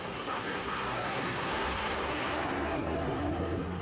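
A road vehicle passing close by, its tyre and engine noise swelling to a peak about one and a half seconds in and then fading, with voices in the background.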